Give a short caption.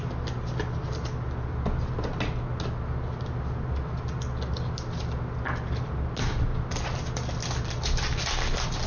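Scattered sharp clicks and taps of trading-card packs being handled on a tabletop.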